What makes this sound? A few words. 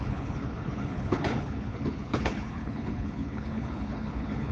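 train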